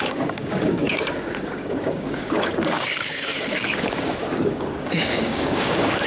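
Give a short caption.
Water splashing and slapping around a fishing kayak in irregular bursts, with a few sharp knocks on the hull, while a hooked mackerel is fought alongside.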